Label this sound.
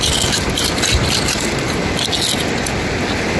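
shells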